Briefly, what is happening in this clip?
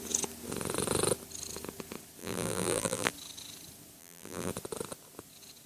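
Tabby house cat purring right at the microphone.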